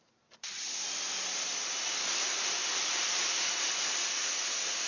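Pressure washer spraying a wide fan of water onto a car's rear hatch and glass: a loud, steady hiss that starts suddenly about half a second in.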